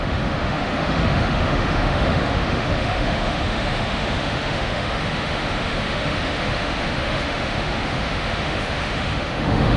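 Waterfall on the McCloud River: a steady rush of falling and churning water, with some wind on the microphone, growing a little louder near the end.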